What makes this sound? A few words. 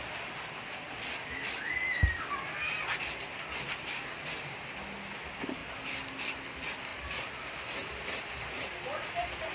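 spray can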